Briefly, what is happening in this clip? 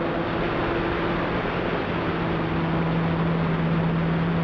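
Electric motor and propeller of an RC model plane heard from its onboard camera, with wind rushing over the microphone.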